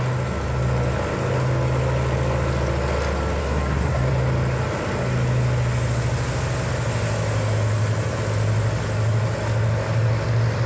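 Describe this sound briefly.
Consolidated PBY-5A Catalina's Pratt & Whitney R-1830 Twin Wasp radial engines idling on the ground, with a deep, uneven throb that waxes and wanes.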